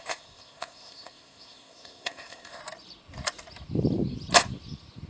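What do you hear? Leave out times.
Metal clicks and knocks from a DP-28 pan magazine being loaded by hand: its rotating mechanism is turned and a rifle cartridge is pushed into the feed slot. The clicks are scattered and irregular.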